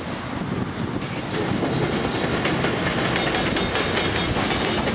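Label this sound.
freight train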